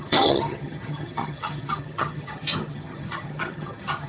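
A metal utensil working noodles in a steel wok: one loud clash about a third of a second in, then a run of quick scrapes and taps against the pan, over a steady background rush.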